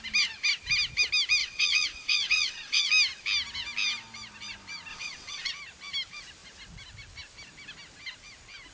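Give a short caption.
Southern lapwings (quero-quero) calling.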